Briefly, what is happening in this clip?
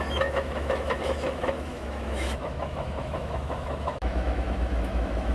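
Heavy crawler bulldozer's diesel engine running under load, with a continuous metallic clatter of its tracks.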